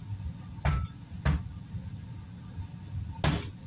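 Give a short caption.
Kitchen knife knocking on a cutting board while ginger is sliced, five sharp knocks at irregular intervals, over a steady low hum.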